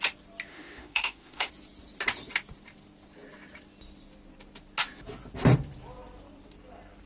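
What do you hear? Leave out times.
A few light clicks and a loud knock as the router is readied.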